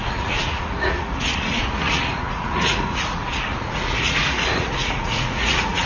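Footsteps crunching and rustling on dry fallen leaves and dirt along a forest trail, an uneven walking pace of about two steps a second.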